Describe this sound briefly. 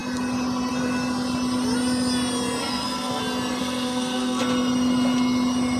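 Iveco S-eWay electric truck pulling a laden low-bed trailer slowly past.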